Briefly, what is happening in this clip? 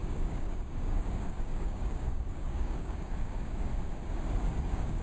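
Churning whitewater rushing steadily. Wind rumbles on the microphone underneath.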